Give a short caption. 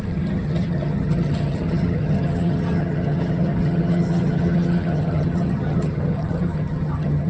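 Inside a city bus as it drives: a steady low drone from the engine and drivetrain, with a constant hum and road rumble.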